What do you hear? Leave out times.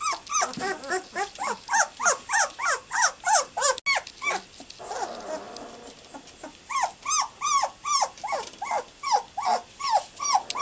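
Litter of 12-day-old German Shepherd puppies crying.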